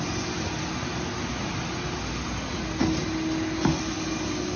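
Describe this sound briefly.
Blow-fill-seal trim-die machine running: a steady mechanical hum with a constant tone.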